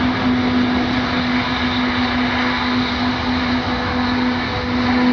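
Airbus A380's four turbofan engines at takeoff thrust as it lifts off and climbs away: a steady jet noise with a constant hum running under it.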